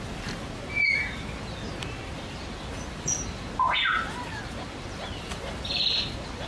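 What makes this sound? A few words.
puppy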